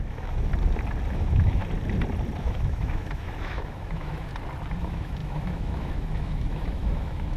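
Wind buffeting an action camera's microphone while a mountain bike rolls over a dirt trail, a steady low rumble rising and falling, with faint rattles from the bike over bumps.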